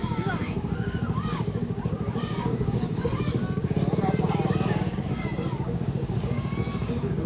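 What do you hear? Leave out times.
Small motorcycle engines running steadily at low speed, crawling alongside a street crowd, with many people's voices calling and talking over them.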